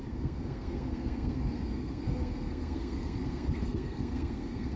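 Diesel multiple unit train running with a steady low rumble, held at the station beside the closed level crossing.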